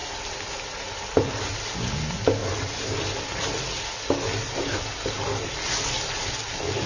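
Puréed tomatoes sizzling as they go into hot oil in a large aluminium pot, stirred with a steel spoon that clinks against the pot about five times.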